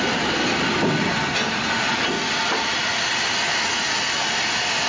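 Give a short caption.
Sawmill machinery running, a steady mechanical hiss and whir of saws and feed conveyors working a timber cant.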